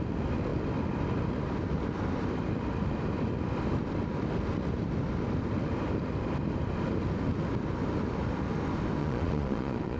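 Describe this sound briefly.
KTM 890 SMT motorcycle, a parallel-twin, cruising at a steady speed: continuous engine, road and wind noise on the rider's microphone.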